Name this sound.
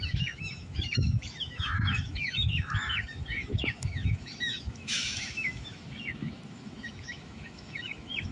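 bird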